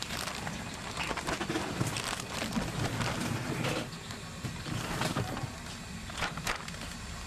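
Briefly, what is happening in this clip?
Crinkling of a large plastic bag of frying powder being cut open and handled, the powder poured into a big aluminium pot.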